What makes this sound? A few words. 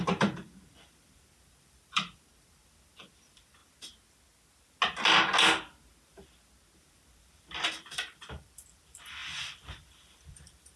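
Lego bricks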